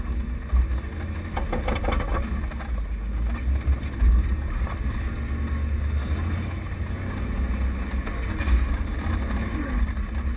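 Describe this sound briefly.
Off-road vehicle's engine running under a heavy low rumble, its pitch rising and falling as the throttle changes.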